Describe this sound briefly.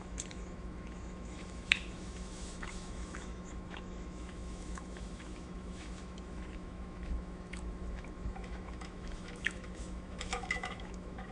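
Close-miked chewing and mouth sounds over a steady low hum.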